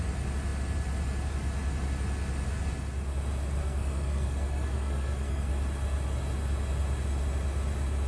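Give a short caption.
Helicopter in flight.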